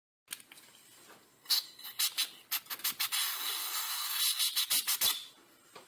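Compressed-air blow gun blowing the chips out of a freshly tapped bolt hole: a string of short sharp blasts, then a longer hiss of air in the middle, with more short blasts after it.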